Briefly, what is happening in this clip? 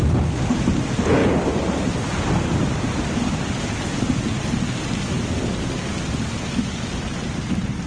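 Heavy rain with thunder rumbling and slowly dying away.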